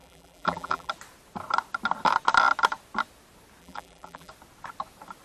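Camera handling noise: a dense run of clicks, rattles and scrapes close to the microphone lasting about two and a half seconds, then a few lighter ticks as the camera is settled into place.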